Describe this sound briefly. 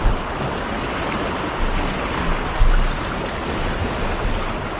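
Sea washing and surging over a rocky reef, with wind gusting on the microphone in low rumbles.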